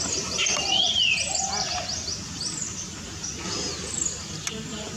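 Greater racket-tailed drongos calling: a loud ringing note that rises and falls about a second in, over a fast run of short high ticks. A sharp click near the end.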